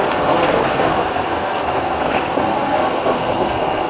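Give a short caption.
Steady running noise of a Toei Shinjuku Line commuter train heard from inside the passenger car: wheels rumbling on the rails at speed.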